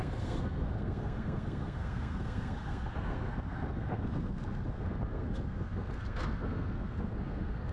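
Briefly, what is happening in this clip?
Steady wind rushing over a camera microphone on a bicycle ridden at race speed, with a low rumble underneath.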